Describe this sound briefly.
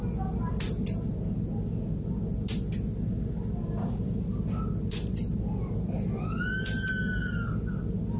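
Kitchen scissors cutting slashes into the tops of risen sourdough dough balls.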